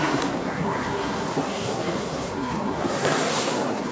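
Steady rushing background noise of a large indoor sports hall, with a couple of faint knocks.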